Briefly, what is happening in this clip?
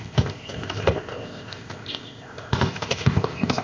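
Basketball bounced on an outdoor hard court.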